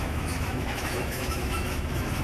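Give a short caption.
Goods train of loaded open coal wagons rolling past, a steady loud rumble of steel wheels on the rails.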